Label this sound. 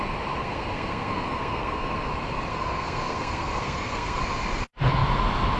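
stream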